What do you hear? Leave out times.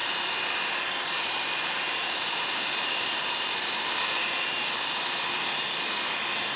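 Oster A5 electric animal clipper running steadily with a continuous buzz as it cuts through a Brittany's coat.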